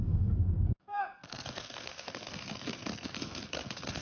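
Car cabin road rumble for about a second, then after a cut a short shout and a dense, continuous crackle of many paintball markers firing rapidly at once.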